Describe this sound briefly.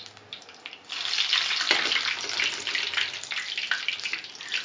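Gulab jamun dough balls deep-frying in hot ghee in a karahi: steady bubbling and crackling sizzle.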